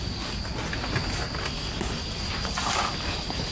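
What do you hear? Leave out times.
Hands pressing and working compost-and-potting-soil mix around seedlings in a plastic tub: soft scattered rustles.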